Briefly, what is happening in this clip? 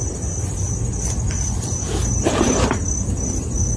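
Insects trilling steadily in a high, unbroken drone, with a few brief rubbing and handling noises from a cloth wiping down a small wooden box.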